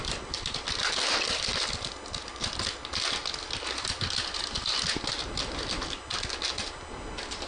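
Stiff trading cards from a 2015 Panini Prizm Collegiate Draft Picks pack handled and shuffled by hand: a burst of light rustling and crinkling about half a second in, then scattered soft clicks and taps as the cards are squared up, the sharpest about four and a half seconds in.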